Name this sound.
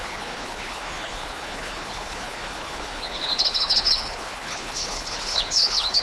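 bird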